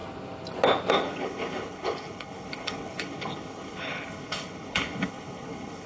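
Glassware and bottles knocking and clinking on a countertop while drinks are mixed: two sharp knocks a moment apart about half a second in, then a few lighter clicks later.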